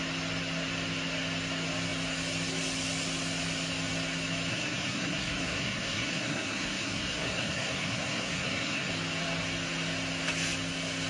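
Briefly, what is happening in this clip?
Roku-Roku Sanyo HC-658 vertical machining centre running.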